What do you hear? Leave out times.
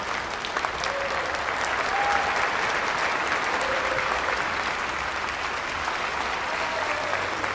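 A theatre audience applauding steadily, a dense patter of many hands clapping.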